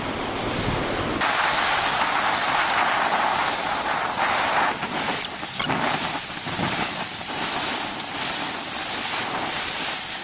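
Surf washing onto a sandy beach: a steady hiss that starts abruptly about a second in, with a couple of faint knocks near the middle.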